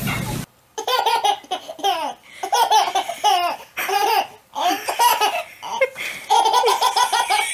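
Baby laughing in repeated short bursts of giggles, starting about half a second in.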